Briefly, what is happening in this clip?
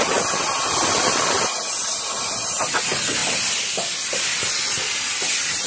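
Compressed air hissing as it blows water out of the head bolt holes in a Chevy 5.3 LS engine block. The hiss runs loud with brief dips and a few sharper spurts.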